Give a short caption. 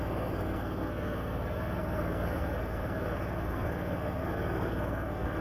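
Boat engine running steadily.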